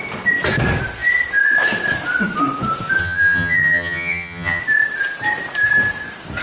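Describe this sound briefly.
A person whistling a tune of short held notes that step up and down. A few thumps come with it.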